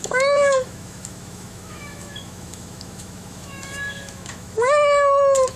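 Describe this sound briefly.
Domestic cats meowing.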